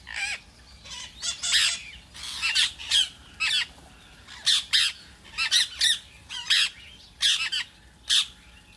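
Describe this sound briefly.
Rose-ringed parakeet squawking.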